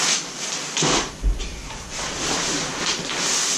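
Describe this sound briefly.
Nylon fabric of a Marmot Tungsten 2 backpacking tent rustling and crinkling as it is pulled out and spread flat on a tile floor.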